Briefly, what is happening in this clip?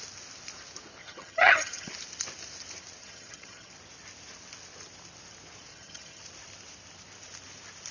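Hounds running a rabbit, barking in short yelps out in the brush.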